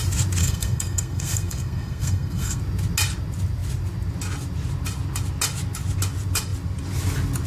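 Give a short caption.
Metal spoon scraping and tapping in a non-stick cake pan while buttered chocolate biscuit crumbs are spread and pressed into a base, over a steady low hum.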